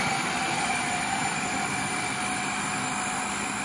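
Food processor motor running steadily, its blade churning icing sugar and butter into buttercream with a constant whir.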